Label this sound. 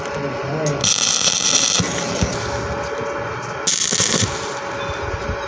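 arc welder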